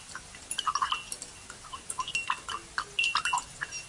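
A run of soft, wet mouth clicks and lip smacks in ASMR style, irregular and quick.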